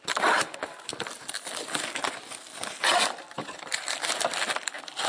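Foil trading-card packs crinkling and a cardboard card box rustling as the packs are handled and pulled out, with several louder crackles.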